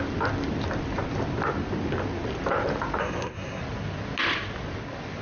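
A spoon stirring thick, wet batter in a glass bowl, with soft squelching scrapes, then a knife slicing through a block of tempeh on a cutting board. One sharper click stands out about four and a half seconds in.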